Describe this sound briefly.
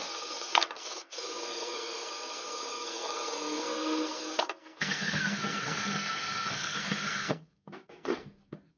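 Cordless drill spinning a polishing wheel on a plastic headlight lens to buff out scratches, running steadily with a whine.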